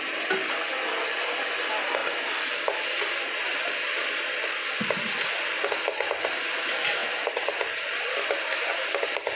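Fried rice with beef and cabbage sizzling in a hot nonstick pan, with a spatula scraping and tapping against the pan as the rice is stirred; the clicks and scrapes come more often from about halfway through.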